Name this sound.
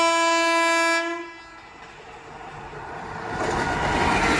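train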